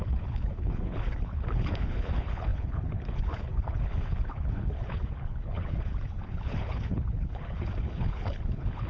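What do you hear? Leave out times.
Strong wind buffeting the microphone in a steady low rumble.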